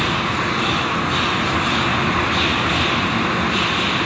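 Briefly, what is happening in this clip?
Car wash machinery running: a loud, steady roar of noise with no breaks.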